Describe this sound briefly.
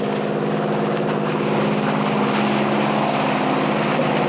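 Motorboat engine running steadily, with wind and water noise.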